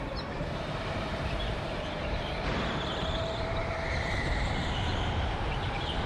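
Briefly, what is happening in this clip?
Go-kart driving hard around an indoor track.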